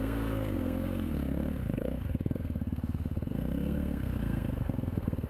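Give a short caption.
Dirt bike engine revving up and dropping back under the throttle.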